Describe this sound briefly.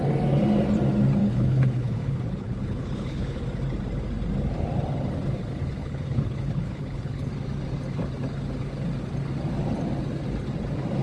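Car engine idling and creeping in slow stop-and-go traffic, a steady low hum heard from inside the car.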